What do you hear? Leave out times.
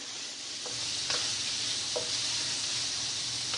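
Food sizzling in a hot wok as a wooden spatula stirs it, with a few light clicks of the spatula against the pan.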